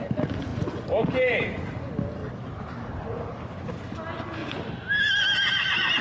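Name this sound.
horse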